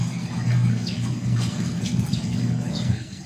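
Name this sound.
bird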